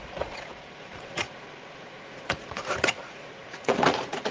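Stiff clear plastic clamshell packaging being handled and set down: scattered crackles and clicks, with a busier cluster of crinkling near the end. Underneath runs a steady hum of computer fans.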